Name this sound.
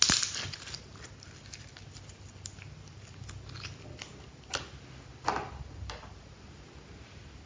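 slime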